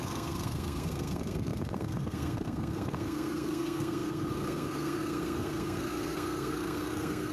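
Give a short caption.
Small motorcycle engine running under way.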